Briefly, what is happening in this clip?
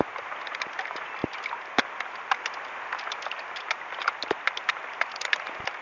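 Light rain falling on open lake water: a steady hiss with many scattered, irregular sharp taps of single drops.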